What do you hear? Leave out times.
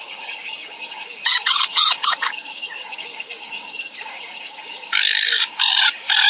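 African jacana calling.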